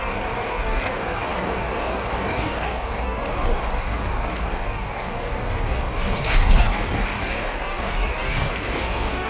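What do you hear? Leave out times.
A car driving, heard from inside the cabin.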